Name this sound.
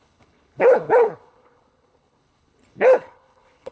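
dog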